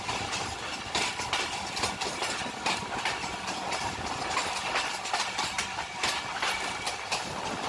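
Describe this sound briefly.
Passenger train running along the line, heard from an open coach window.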